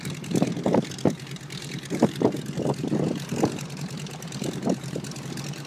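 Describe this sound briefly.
North American T-6 Texan's nine-cylinder Pratt & Whitney R-1340 Wasp radial engine idling with a steady low drone, broken by irregular short louder bursts.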